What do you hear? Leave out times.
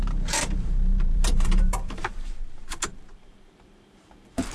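Subaru Sambar kei truck's engine running, heard from inside the cab.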